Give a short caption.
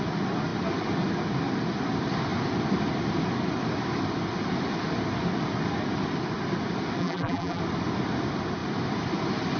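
Steady rushing of churning whitewater from the Eisbach river's standing surf wave.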